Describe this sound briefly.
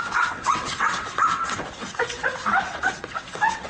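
Two-week-old Australian Labradoodle puppies squeaking and whimpering while they nurse.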